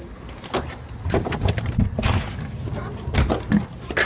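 A few sharp knocks and thumps from a door being handled and opened, the loudest about two seconds in. Behind them is a steady high drone of insects.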